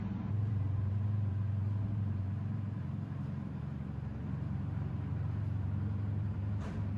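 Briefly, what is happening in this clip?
A steady low electric motor hum.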